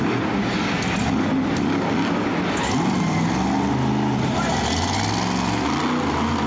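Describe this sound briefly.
Monster truck engine revving hard, its pitch climbing and falling again and again.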